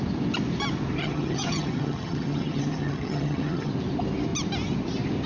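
Steady low rumble of distant road traffic, with short, high-pitched chirps breaking in a few at a time.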